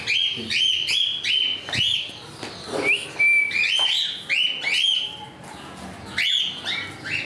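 Caged cockatiels and lovebirds making a lot of noise: a fast run of repeated rising whistled calls, two to three a second, with a short lull about five and a half seconds in.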